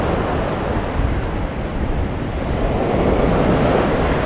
大鳥村, Dawu Township - sound of the waves
Sound of the waves, In the beach, The weather is very hot
Zoom H2n MS +XY
Dawu Township, Taitung County, Taiwan